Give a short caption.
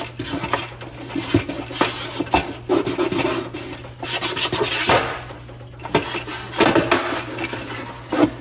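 A cloth rubbed back and forth over the textured plastic back housing of a wall clock, in irregular scrubbing strokes with a few sharp knocks.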